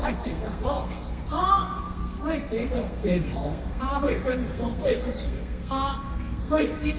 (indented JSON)
{
  "title": "Zhongzheng, Taipei City, Taiwan - Speech",
  "date": "2013-05-26 18:40:00",
  "description": "Antinuclear, Next to the protesters in the Legislative Yuan, Zoom H4n+ Soundman OKM II",
  "latitude": "25.04",
  "longitude": "121.52",
  "altitude": "20",
  "timezone": "Asia/Taipei"
}